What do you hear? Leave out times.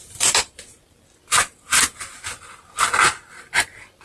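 Cardstock panels of a handmade waterfall card flipping over one after another as the card is worked by hand. The result is a string of short papery flaps and rustles at irregular spacing.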